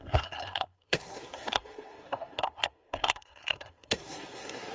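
Single-shot Rossi 20-gauge shotgun fired, with a string of sharp cracks and smaller clicks and knocks from handling the gun.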